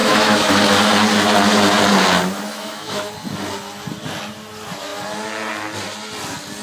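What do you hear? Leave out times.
KDS Chase 360 450-size electric RC helicopter flying 3D freestyle. Its rotor and motor whine rises and falls in pitch as the blades load up through the manoeuvres.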